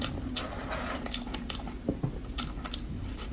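Close-up mouth sounds of a person chewing soft cream-layered sponge cake: a run of irregular short clicks.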